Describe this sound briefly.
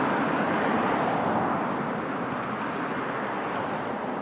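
Road traffic.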